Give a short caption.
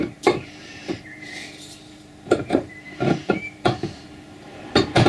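A model steam engine cylinder, lagged in wooden strips and fitted with studs, being set down by hand onto its upright standard for a test fit: a string of light knocks, clicks and scrapes as it is placed and shifted into position.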